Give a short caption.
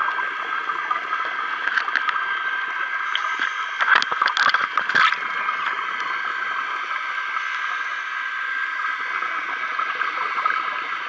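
Muffled underwater noise picked up through a sealed action-camera housing on a scuba dive: a steady hiss with faint held tones.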